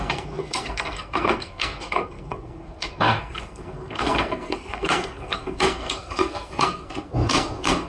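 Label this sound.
printer disassembly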